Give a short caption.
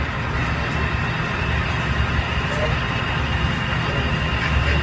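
HO scale model freight train running steadily on the layout track, a low rumble with a thin steady whine above it.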